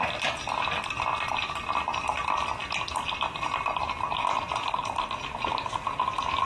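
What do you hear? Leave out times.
Brewed coffee trickling in a thin stream from the spigot of a Belgian balance siphon coffee maker into a stainless steel mug: a quiet, steady pour with a light patter of splashes.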